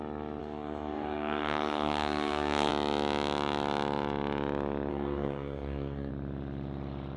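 Radial engine and propeller of a Boeing Stearman N2S-4 Kaydet biplane in flight, passing by: the steady engine note grows louder to a peak with a rush of propeller noise about two to three seconds in, then fades.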